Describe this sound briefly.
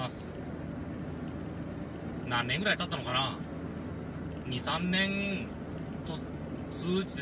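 Steady road and engine noise heard inside a moving car's cabin.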